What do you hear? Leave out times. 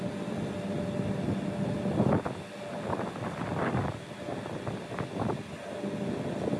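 Outdoor axial fans of a Temperzone OPA 550 rooftop package unit running and speeding up as their 0–10 V control signal climbs in heating mode.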